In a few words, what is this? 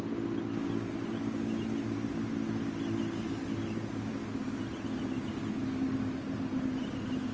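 engine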